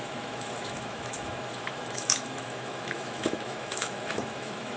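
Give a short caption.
Hands working a whole raw chicken, breaking the wing joint and pulling the flesh from the bone: faint wet squishing and scattered small clicks over a steady room hum.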